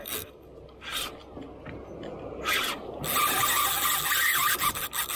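Spinning reel being cranked, its gears and line giving a continuous rasp that gets louder and takes on a steady whine about two and a half seconds in.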